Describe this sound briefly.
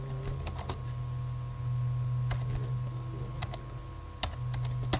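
Computer keyboard typing: irregular, unhurried key clicks, with a low hum underneath through much of it.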